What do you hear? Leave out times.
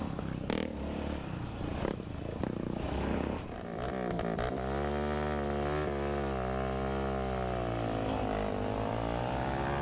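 Yamaha Raptor 700R sport quad's single-cylinder engine running hard along a dirt trail, with rattles and knocks from the ride over rough ground.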